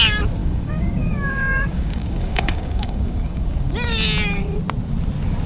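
A cat meowing three times: a short falling meow at the start, a softer drawn-out one about a second in, and a louder falling meow about four seconds in. A single sharp click falls between the second and third meows.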